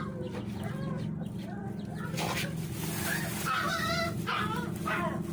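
Chickens clucking in short bending calls over a steady low hum, with a few crackles from a plastic bag being handled.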